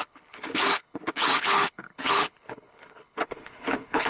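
Cordless screwdriver whirring in four short bursts as it backs out the screws of an electric planer's plastic housing. Then come short clicks and knocks as the housing parts are handled.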